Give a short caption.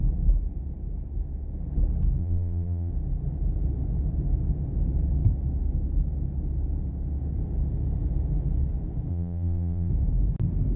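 Car driving on an asphalt road, heard from inside the cabin: a steady low rumble of engine and tyre noise.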